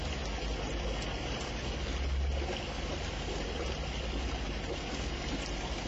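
Steady hiss of rain falling, with a short low rumble about two seconds in.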